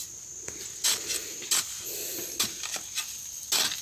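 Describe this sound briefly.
A long-handled metal digging tool chopping and prying into hard, dry soil to loosen cassava roots.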